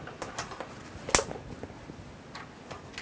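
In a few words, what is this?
tyre valve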